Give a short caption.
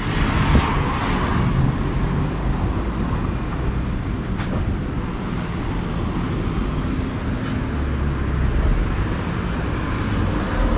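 Street traffic noise.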